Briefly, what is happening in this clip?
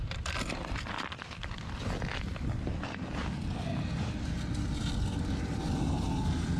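Wind rumbling on the microphone, with crackles and clicks as the tip-up's fishing line is handled by hand.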